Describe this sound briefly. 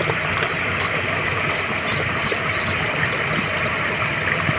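A puppy lapping water from a bowl.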